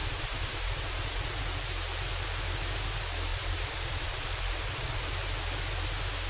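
Loud, steady static hiss with a low hum under it: noise from the live cam's audio feed, with no chewing or other event standing out.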